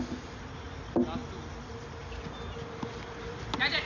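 A single sharp, loud crack about a second in: a plastic cricket bat striking the ball. A short shout comes right at the start and a brief voice near the end, over a faint steady hum.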